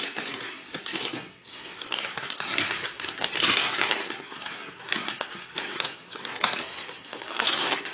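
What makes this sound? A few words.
paper wrapping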